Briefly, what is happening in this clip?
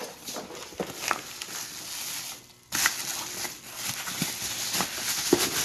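Cardboard box being opened by hand: packing tape slit and torn with a box cutter, cardboard flaps pulled and scraped. Later comes denser rustling.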